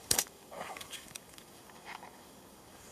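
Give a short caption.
A few sharp, isolated clicks and knocks, unevenly spaced, over a low steady background.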